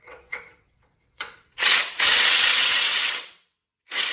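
Impact wrench hammering on the heat-shield bolts of a K24 exhaust manifold: a few light clicks, then a long burst of about a second and a half starting near the two-second mark, and a short burst near the end.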